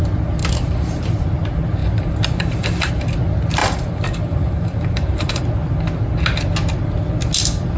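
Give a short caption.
Small screwdriver ticking and scraping in the screws of a plastic pocket multimeter's back case, with scattered clicks of the plastic case being handled; a few louder clicks stand out. A steady low hum runs underneath.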